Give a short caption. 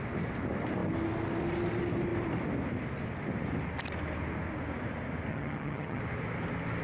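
Close city road traffic: engines of cars, vans and trucks running in slow traffic, with a steady wash of road noise and a few louder swells as vehicles pass.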